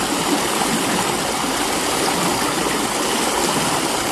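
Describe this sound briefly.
Stream water spilling over a small concrete weir: a steady rush of water.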